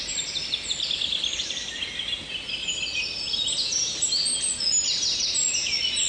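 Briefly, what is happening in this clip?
A chorus of several songbirds singing at once.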